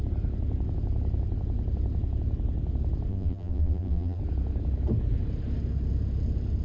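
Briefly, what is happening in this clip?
Car driving.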